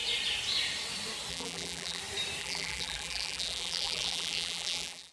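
Forest ambience: a steady hiss with short, high bird chirps repeating through it, fading in at the start and fading out near the end.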